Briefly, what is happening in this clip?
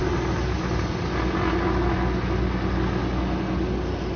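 Steady hum of car engines and road traffic, an even low drone with no single event standing out.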